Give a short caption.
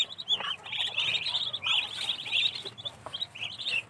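A group of ducklings peeping continuously: a dense chorus of short, high-pitched peeps overlapping one another.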